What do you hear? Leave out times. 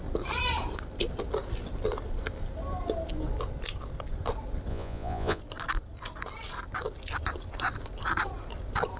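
Close-up eating sounds: a person biting and chewing mouthfuls of rice, fried chicken and raw vegetables, with many small crunches and wet clicks of the mouth.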